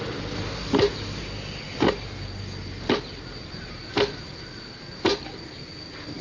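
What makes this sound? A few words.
bamboo strikes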